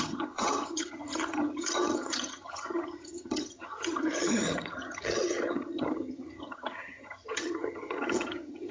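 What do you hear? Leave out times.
Close-up eating sounds: chewing and crunching with wet mouth clicks, as rice and crisp pickled carrot slices are eaten by hand.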